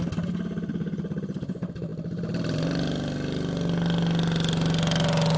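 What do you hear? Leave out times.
A minibike's small engine starts running loudly and abruptly, holding a steady note.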